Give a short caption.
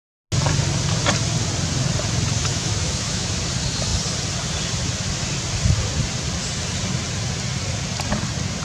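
Steady low rumble of background noise.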